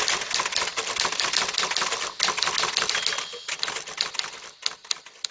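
Typewriter keys striking in an irregular run of sharp clicks, several a second, thinning out and stopping near the end.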